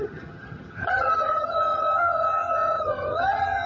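A man's voice holding long, loud drawn-out notes, with a short break about a second in; the pitch steps up shortly before the end.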